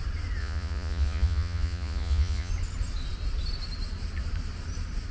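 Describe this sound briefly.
Kayak paddles dipping and swishing through river water.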